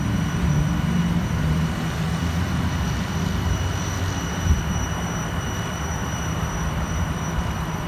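Airbus A320's CFM56 turbofan engines rumbling as the airliner flies over, easing slightly toward the end, with a faint rise of hiss about three and a half to four and a half seconds in.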